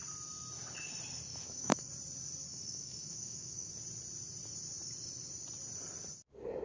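Insects chirring steadily in a high-pitched drone, with one sharp click about two seconds in. The chirring cuts off abruptly about six and a half seconds in, leaving a quieter low, wavering sound.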